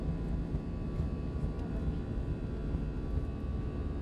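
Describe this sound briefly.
Airbus A320 jet airliner on its takeoff roll, heard from inside the cabin: the engines run at takeoff power with a loud, steady low rumble and several steady whining tones above it, while the wheels rumble on the runway.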